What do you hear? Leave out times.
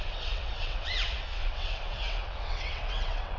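Woodland ambience: birds calling over a steady low rumble.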